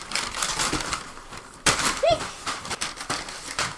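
Paper packing material rustling and crinkling as it is handled and pulled out of a cardboard shipping box, with one sharp click a little under two seconds in.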